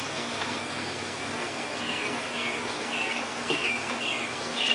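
A small bird chirping: a string of short, high, falling chirps, mostly in the second half, over a faint steady hum.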